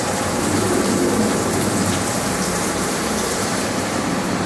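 Water poured into a pan of hot oil with frying tomatoes, chillies and spices, sizzling steadily and densely, with a steady low hum underneath.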